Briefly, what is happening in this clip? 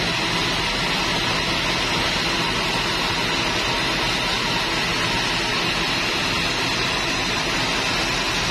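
Band sawmill running steadily, its vertical band saw blade cutting lengthwise through a teak log. There is an even, high-pitched hiss of the cut over the hum of the machine, with no pauses.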